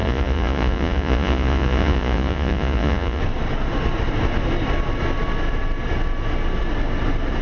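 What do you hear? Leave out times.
Steady rushing cockpit noise of an Airbus A380 flight deck in flight, with a few faint high tones that drift slightly in pitch.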